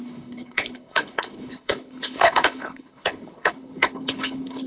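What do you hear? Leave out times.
A heavy chopping knife hacking through a whole chicken's bones and meat into a chopping block.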